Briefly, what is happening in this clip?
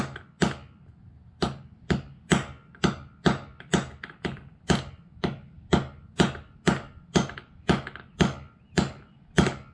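Claw hammer striking a small plastic Bluetooth speaker on a concrete floor, over and over.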